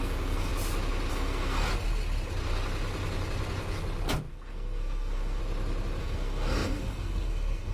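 HOWO 6x4 truck's diesel engine idling steadily, with a sharp click about four seconds in and a fainter one near the end.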